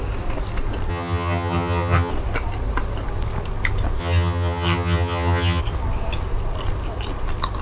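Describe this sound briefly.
Close-miked chewing and wet mouth clicks of a man eating rice and mackerel tuna by hand, with many short clicks and smacks over a steady low hum.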